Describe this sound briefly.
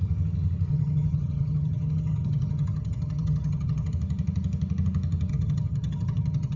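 Hero Splendor single-cylinder motorcycle engine running steadily at idle through a Royal Enfield Bullet silencer, a loud, even exhaust beat with no revving.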